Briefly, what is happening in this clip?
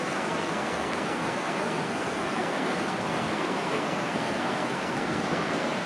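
Fast-flowing mountain river rushing over a rocky bed and around boulders: a steady, even rush of water.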